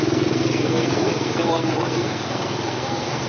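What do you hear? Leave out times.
A motor vehicle's engine running steadily.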